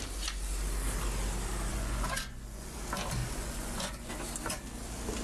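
Meat frying on a Blackstone propane griddle: a steady sizzle with a low rumble underneath and a few short clicks.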